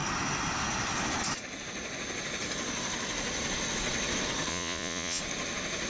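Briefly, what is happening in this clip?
Coleman gasoline camp stove being lit. The flaring yellow priming flame rushes and sputters.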